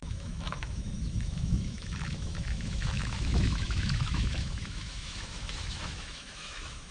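Low wind rumble on the camera microphone with the tyre noise of a bicycle riding over a wet, muddy dirt road.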